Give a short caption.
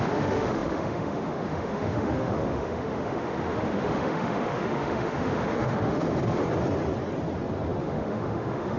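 Wind and small waves lapping along the shallow lake shore.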